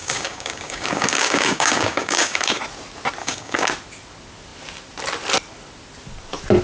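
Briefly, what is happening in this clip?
Plastic snack packaging crinkling in several bursts as snacks and a drink carton are handled and set down on a table, with a few sharp knocks.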